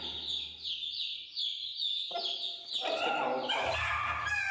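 Young Aseel chicks, about 20 days old, peeping over and over: short, shrill, falling peeps about three a second, the calls of frightened chicks. In the second half the phone is jostled, adding a low rumble and rough handling noise.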